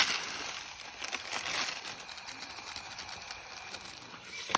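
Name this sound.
spoon and pot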